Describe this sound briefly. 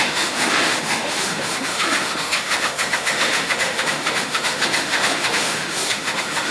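Sandpaper on a hand-held wooden sanding block rubbed back and forth over a walnut block in quick, even strokes, flattening its face.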